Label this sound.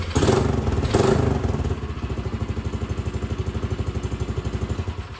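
mud motor engine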